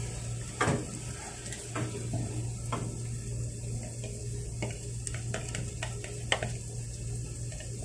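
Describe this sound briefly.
Wooden spatula stirring, scraping and tapping irregularly against a nonstick wok as blended spice paste fries in oil with a faint sizzle.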